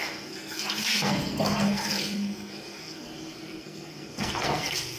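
Water poured from a bucket splashing over a pug puppy during its bath and onto the floor, in two spells: one about half a second in, and a shorter one past the middle.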